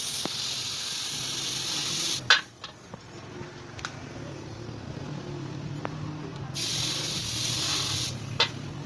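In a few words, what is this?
metal quench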